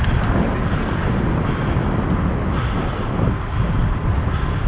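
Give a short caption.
Wind rushing over the microphone of a bicycle-mounted action camera while riding, mixed with tyre and road noise.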